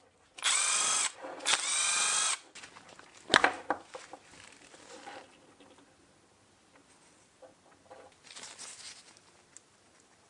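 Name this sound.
cordless drill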